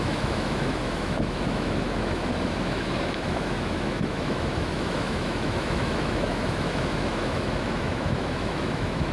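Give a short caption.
Steady rush of sea surf and wind on the microphone where lava pours into the ocean, with a few sharp cracks now and then.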